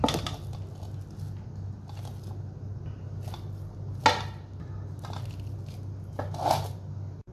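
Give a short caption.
Spoon knocking and scraping against a steel pot as a thick kabab mixture is scooped out and dropped into a ceramic bowl: about eight sharp, irregular knocks.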